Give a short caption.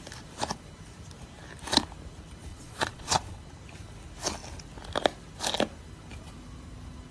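Pink brain-shaped squishy stress ball squeezed in the hands, giving a dozen or so sharp crackles and clicks at irregular intervals.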